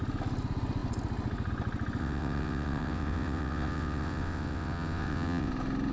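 Royal Enfield Thunderbird 500's single-cylinder engine running with an even pulsing beat as the motorcycle rides onto the highway, rising in pitch near the end as it speeds up.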